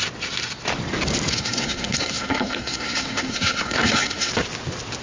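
Gloved hands working a wet salt, flour and vinegar paste over a copper cylinder: faint rubbing and scattered small taps, with a sharper knock about four seconds in as the cylinder is handled.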